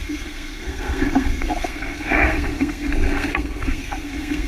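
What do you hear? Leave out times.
Water rushing and splashing along the hull of a small sailboat under way, with spray flying off the bow.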